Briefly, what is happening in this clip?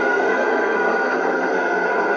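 Radio-controlled model fire truck running steadily while standing still: a continuous mechanical hum with a steady high whine through it.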